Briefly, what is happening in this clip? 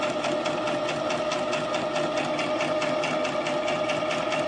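Brother XM2701 electric sewing machine stitching a seam.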